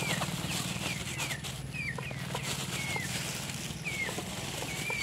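Chickens foraging: short, high chirps falling in pitch, about one a second, with a few softer, lower clucks. A steady low hum runs underneath.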